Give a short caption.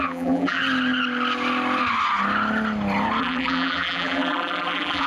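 Vauxhall Omega drifting: its engine revs up and down again and again while the rear tyres squeal and skid across the tarmac.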